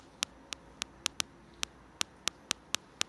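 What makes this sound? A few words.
clicking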